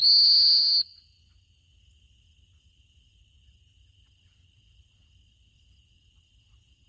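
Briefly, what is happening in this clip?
Dog-training whistle.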